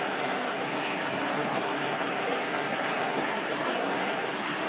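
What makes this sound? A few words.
engine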